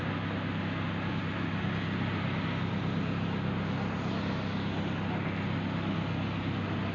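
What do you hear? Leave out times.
Fire pumper's engine running at a steady drone to drive the hose line, with water hissing from a fire hose nozzle as it sprays.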